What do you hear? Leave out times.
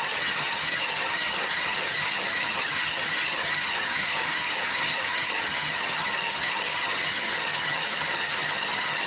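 Electric hand whisk running with a steady whine, whisking honey and propolis into a custard-thick mix of melted beeswax and olive oil to make propolis cream.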